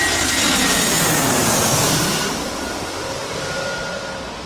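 Twin-engine jet airliner on landing approach passing low overhead, its engine noise loud with a falling pitch as it goes over, then fading away.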